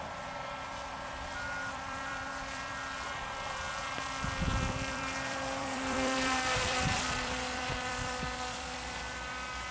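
Motor and propeller of an RC model flying wing whining in flight, the drone growing louder as the plane passes overhead about five and a half to six and a half seconds in. A few low thumps sound briefly around four and a half seconds in.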